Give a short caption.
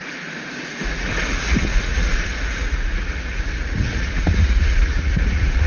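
High-water whitewater rushing past a kayak, with waves slapping and breaking against the boat.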